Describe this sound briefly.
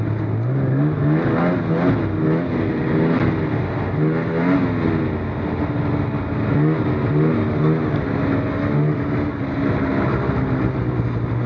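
Snowmobile engine running under way, its note rising and falling with the throttle several times, with track and snow noise underneath.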